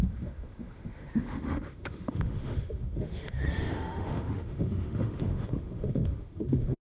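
Wind rumbling on the microphone, with scattered knocks and bumps as the kayak is handled against a concrete ramp. The sound cuts off suddenly near the end.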